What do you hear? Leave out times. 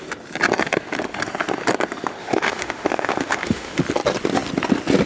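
Boots crunching through snow at a walking pace, with a loaded plastic sled scraping along the snow track behind.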